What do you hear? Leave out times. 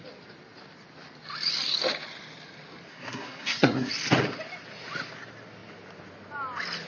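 Children's voices and scattered clicks.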